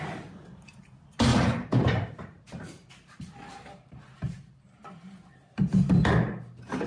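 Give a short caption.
DeWalt cordless circular saw cutting through 2x4 lumber, trimming overhanging edges.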